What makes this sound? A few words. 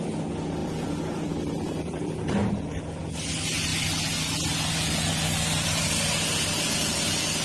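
griddle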